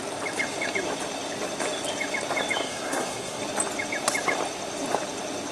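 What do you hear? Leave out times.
Shallow pond water sloshing and trickling around a person's legs as they wade and drop fish food in, with a few sharp splashes or clicks.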